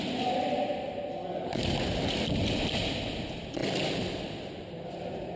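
Two sharp thuds about two seconds apart, each followed by a brief ringing echo as in a large empty hall.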